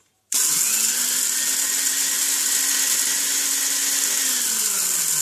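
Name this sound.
mixer grinder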